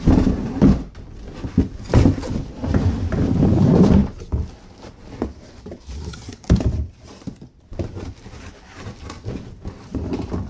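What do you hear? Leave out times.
Packaging being handled: plastic wrap crinkling and a long cardboard box rustling and scraping, with scattered thuds and knocks as things are set down on a wooden workbench.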